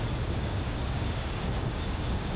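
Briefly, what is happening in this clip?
Car driving along a road.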